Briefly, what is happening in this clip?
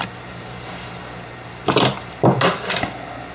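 Paper being handled.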